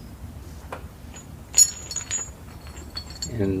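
Metal rigging plate on a rope bridge clinking once with a short high ring, then a fainter clink, as it is handled against other hardware.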